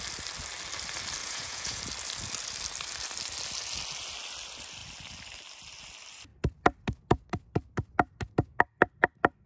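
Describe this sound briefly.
Bacon-wrapped pork rolls sizzling in a cast-iron frying pan.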